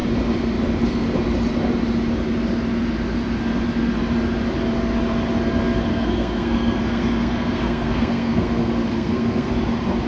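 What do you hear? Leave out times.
London Underground District line S7 Stock train running steadily between stations, heard from inside the carriage: an even rumble with a constant low hum.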